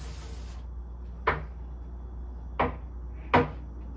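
Three short, sharp knocks at a wooden kitchen cabinet, each ringing briefly.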